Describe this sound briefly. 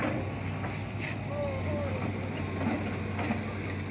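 A hydraulic excavator's diesel engine running steadily, with people's voices and calls over it.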